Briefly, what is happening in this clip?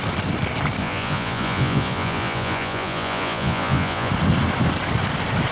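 Steady rushing hiss of a fast downhill ski run: skis sliding on snow and air rushing across the microphone.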